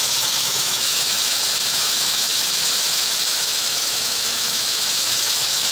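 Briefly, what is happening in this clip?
Pork belly chunks and onions sizzling steadily as they sauté in a non-stick pan, with a few faint clicks.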